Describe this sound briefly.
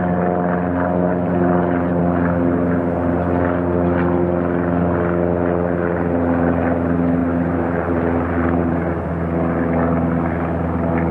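Light single-engine piston propeller plane climbing out after takeoff: a steady engine-and-propeller drone whose pitch slowly shifts.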